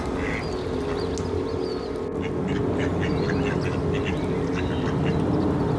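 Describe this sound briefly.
Mallard ducks quacking, short calls repeated again and again.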